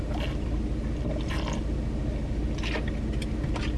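Car engine idling, heard inside the cabin as a steady low hum, with a few faint swallowing sounds as water is drunk from a bottle.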